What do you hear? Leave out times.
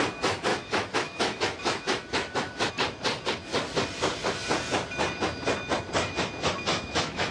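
Narrow-gauge freight cars rolling past, their wheels clicking rapidly and evenly over the rail joints.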